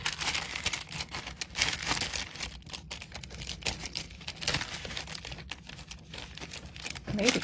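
Kraft-paper bakery bag rustling and crinkling in irregular bursts as it is handled and unfolded.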